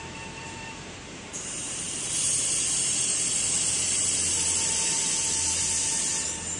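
A 1500 W handheld fiber laser welding torch welding a seam on a steel box: a steady high hiss comes in about one and a half seconds in, swells, holds for about four seconds and stops about six and a half seconds in.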